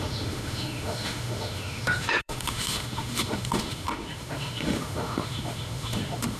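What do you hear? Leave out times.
Cleaver knocking on a wooden chopping board in irregular sharp chops as a rhizome is cut.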